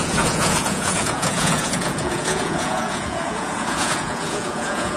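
Children's fairground train ride running on its track, heard from on board: a steady, noisy rumble and rattle, with faint voices.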